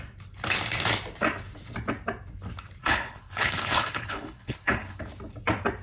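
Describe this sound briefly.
A deck of oracle cards being shuffled by hand: short rustles and snaps of card against card, coming in uneven bursts.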